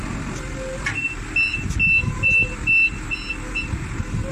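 Cat DP150 diesel forklift engine running, with a short knock about a second in. Then its reversing alarm beeps about six times, a bit over two beeps a second, as the forklift backs up.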